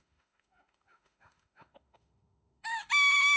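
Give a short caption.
Roosters crowing, several different birds in turn.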